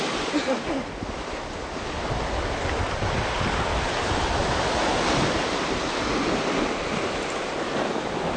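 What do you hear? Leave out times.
Sea surf washing and breaking over shoreline rocks, swelling and easing, with wind buffeting the microphone.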